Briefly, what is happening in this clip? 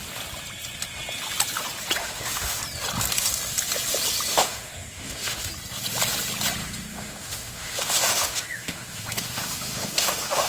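Irregular splashing and sloshing of shallow muddy water, with rustling of water-hyacinth leaves, as hands grope through the mud and plants for fish.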